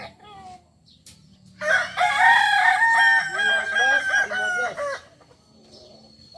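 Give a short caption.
Several Kukuak Balenggek roosters crowing in turn and overlapping, each crow a long call broken into many stepped notes, the breed's tiered crow.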